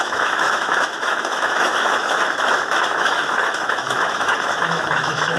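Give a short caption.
Audience applauding.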